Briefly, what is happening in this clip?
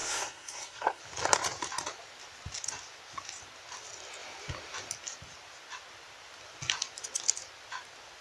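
Scattered light taps, scrapes and rustles of small plastic toy figures being handled and moved about on a toy set.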